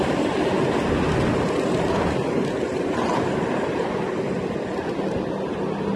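Steady rolling noise from a small 250 W electric kick scooter riding along an asphalt street: its small wheels running over the pavement.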